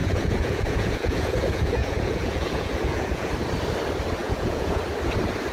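Gulf of Mexico surf washing at the shoreline, with wind buffeting the phone's microphone in gusts, heaviest in the first couple of seconds.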